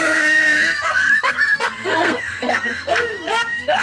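A woman laughing hard in a long run of short bursts, with the pitch swooping up and down.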